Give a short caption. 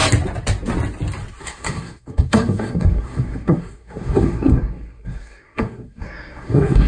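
Irregular thumps and knocks of a child running about a room and bumping around a couch, several of them sharp and loud.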